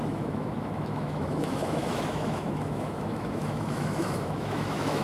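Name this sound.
wind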